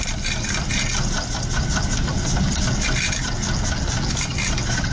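Small steam engine running steadily at speed, a fast, even mechanical rhythm.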